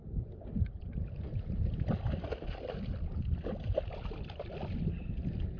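Wind buffeting the microphone in a steady low rumble, with water slapping against a fishing boat's hull.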